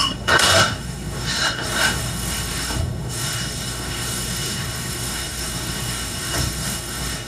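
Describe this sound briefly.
Kitchen clean-up.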